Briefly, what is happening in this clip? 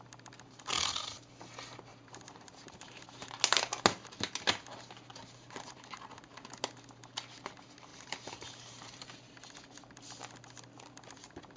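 Cardboard screen-protector package and its plastic film being handled and opened: light tapping and rustling.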